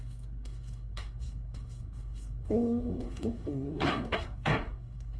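A deck of oracle cards being shuffled by hand, with light, irregular card clicks. About two and a half seconds in comes a brief hummed voice sound, followed by two loud knocks about a second apart.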